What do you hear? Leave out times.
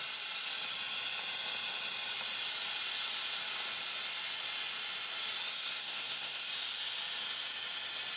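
CNC plasma cutting torch hissing loudly and steadily as it cuts through a steel pipe.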